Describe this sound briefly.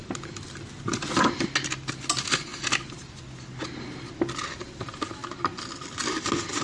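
Back glass cover of a phone being lifted by hand and its adhesive tape peeled from the frame: scattered light crackles and clicks, with a few sharper taps.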